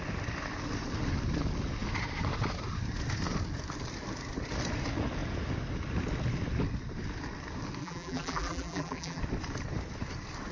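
Mountain bike riding a dirt singletrack, heard through an action-camera microphone: steady wind buffeting and rumble, with scattered sharp clicks and rattles from the bike over bumps.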